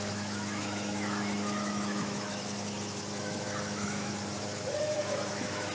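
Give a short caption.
Outdoor insect chorus: a steady, high, pulsing chirp throughout.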